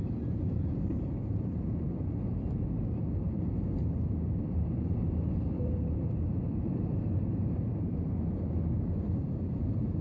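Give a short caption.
Airbus A320's jet engines at takeoff power, heard inside the cabin over the wing.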